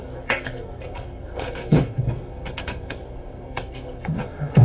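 Trading cards and rigid clear plastic top loaders being handled on a table: a few sharp taps and clicks, the loudest near the end, with light ticks of cards in between.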